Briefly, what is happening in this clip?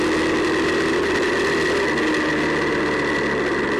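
Honda CL175's small air-cooled parallel-twin engine running.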